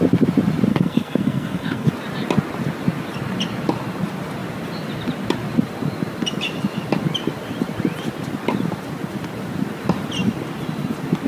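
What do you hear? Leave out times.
Tennis balls struck with racquets in a rally on a hard court.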